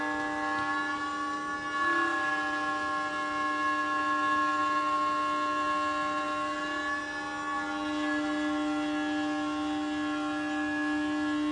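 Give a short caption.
STM1325CH CNC router's spindle running with a steady whine, cutting into a wooden door panel.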